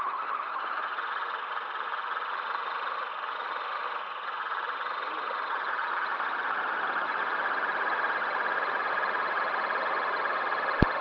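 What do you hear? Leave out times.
RC rock crawler's electric motor and gearbox running steadily, with its tyres on gravel, heard up close from a camera mounted on the chassis and growing slightly louder.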